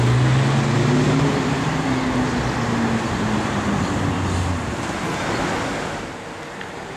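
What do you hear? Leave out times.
Road traffic.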